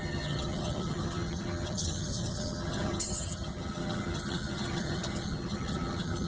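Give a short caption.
Steel wheels of passing yellow Union Pacific passenger cars rolling along the rails: a steady rumble with a few faint held squealing tones.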